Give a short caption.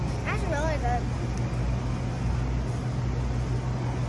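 Steady low hum and rumble of city street traffic.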